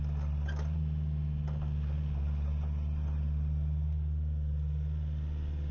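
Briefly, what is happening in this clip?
Komatsu PC80MR-3 midi excavator's diesel engine running steadily while the machine swings its upper structure round, with a few sharp clicks.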